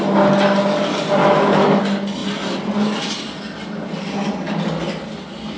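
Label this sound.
table dragging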